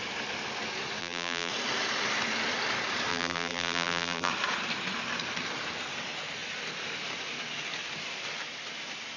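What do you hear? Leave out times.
Several Plarail battery-powered toy Shinkansen trains running on plastic track: the steady whine of their small motors and gearboxes mixed with wheel rattle.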